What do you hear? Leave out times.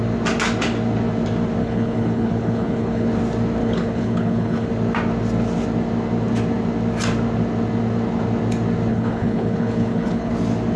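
A steady machine hum, like a fan or other room appliance running, with a few light clicks and taps scattered through, as of parts being handled.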